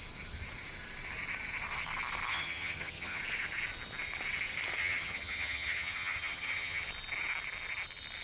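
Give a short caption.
Recorded Amazonian rainforest soundscape in which a dense, steady chorus of insects shrills on several high pitches, with scattered close clicks and ticks throughout. It begins abruptly.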